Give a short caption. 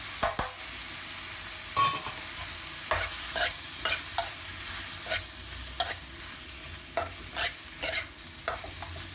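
Sliced mushrooms, peas and onions sizzling in ghee in a black wok, stirred with a metal spoon that scrapes and clacks against the pan.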